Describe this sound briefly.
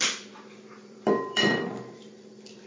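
Eggs knocked against the rim of a glass mixing bowl to crack them open.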